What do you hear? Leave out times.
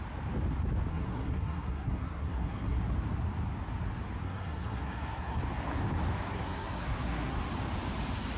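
Steady highway traffic: cars and trucks passing in a continuous rush of tyre and engine noise.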